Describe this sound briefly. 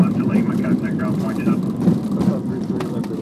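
Boeing 717 cockpit noise on the landing rollout.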